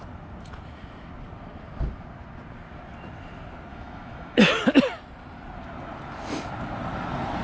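A man coughs in a quick burst of three sharp coughs a little past halfway, over steady street traffic noise. Near the end, the sound of a car approaching builds up.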